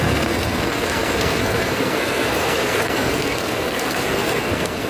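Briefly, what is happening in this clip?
Heavy rain falling on a corrugated metal roof: a steady, dense hiss of rain with many individual drops ticking sharply on the sheet metal.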